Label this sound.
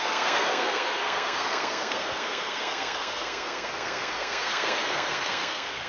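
waves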